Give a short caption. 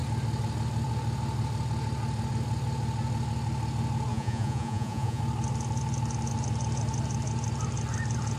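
A motor vehicle engine running steadily with a low hum and a steady whine above it.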